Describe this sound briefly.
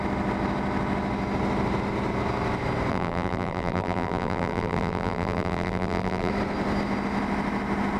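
Steady, loud din of a cargo ship's engine room: diesel machinery, led by a MaK 6M32C six-cylinder four-stroke medium-speed main engine, running without change. Constant hum with a high whine over it.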